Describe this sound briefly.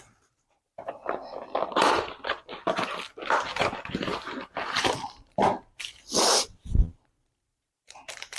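Cardboard Panini Absolute football-card blaster box being torn open by hand and its foil card packs pulled out and ripped open, in several spells of tearing, crinkling and rustling.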